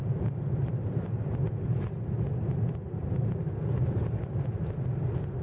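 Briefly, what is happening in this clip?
Car driving: a steady low rumble of engine and road noise, with scattered faint ticks.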